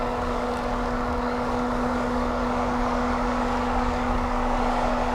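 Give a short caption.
Hand-held electric hair dryer running steadily, a fan rushing over a steady motor hum.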